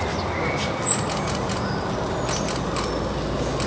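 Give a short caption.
Birds chirping in short calls over the faint low rumble of a coach bus pulling in slowly.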